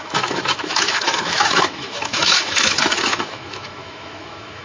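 Clear plastic packaging tray crinkling and crackling as it is handled and lifted out of a cardboard box, for about three seconds.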